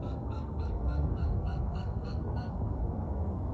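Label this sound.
bird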